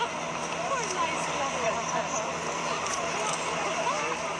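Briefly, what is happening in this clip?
Indistinct voices talking throughout, no words clear, over a steady hum and hiss.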